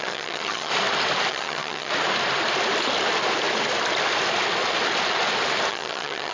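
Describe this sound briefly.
Fast mountain stream in spate, swollen with overnight rain, rushing and splashing close by with a steady, even rush of water.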